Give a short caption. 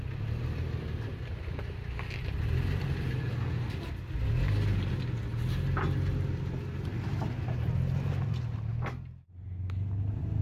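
Stock 2021 Toyota Tacoma TRD Off-Road crawling slowly over rock slabs: a steady low rumble of engine and tyres with a few sharp knocks on rock.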